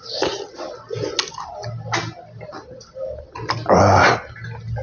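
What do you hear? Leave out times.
Close-up eating sounds of a person eating rice and fish curry by hand: fingers mixing rice on a steel plate, chewing and small mouth clicks.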